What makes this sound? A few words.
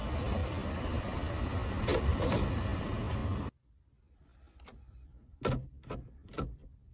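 car blower fan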